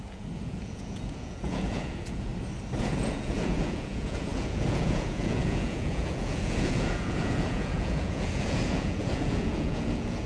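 A train running past, growing louder about three seconds in and staying loud.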